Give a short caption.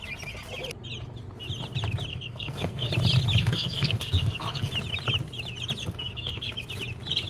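A brood of young chicks peeping continuously, many short high chirps overlapping in a rapid chatter.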